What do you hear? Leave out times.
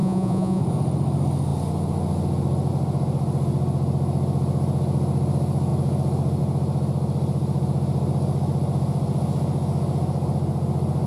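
MAN D2876 straight-six diesel engine under a Class 769 coach, running steadily with small shifts in pitch, heard from inside the coach together with the rumble of the train moving along the track.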